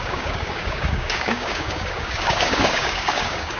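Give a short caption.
Small creek's water rushing steadily over rocks, an even wash of noise.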